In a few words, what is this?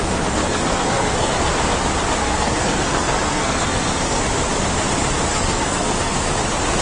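road traffic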